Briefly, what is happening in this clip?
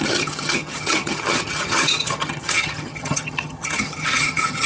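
Table knife and fork sawing through a grilled tortilla wrap on a ceramic plate: irregular scraping and clinks of steel against the plate.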